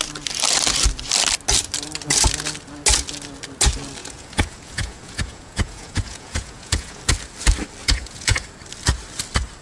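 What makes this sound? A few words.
axe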